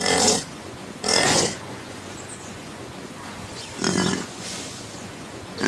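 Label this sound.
animal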